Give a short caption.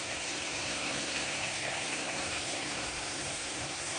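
Chicken Manchurian gravy sizzling on a hot sizzler plate, a steady hiss.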